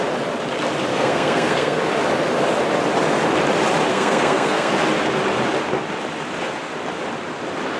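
A large silver plastic tarp rustling as it is dragged off a travel trailer's roof: an even rushing noise that grows to its loudest around the middle and eases near the end.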